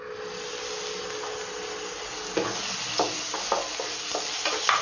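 Chopped chilli, ginger and garlic sizzling in hot oil in a frying pan, the hiss starting suddenly as they go in and then holding steady. From about halfway through, a wooden spatula scrapes and taps against the pan as the aromatics are stir-fried.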